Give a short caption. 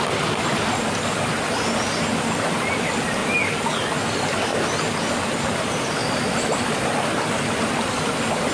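Steady rush of a flowing stream, with small birds chirping now and then. A few sharp taps sound as a knife cutting raw chicken strikes the wooden cutting board.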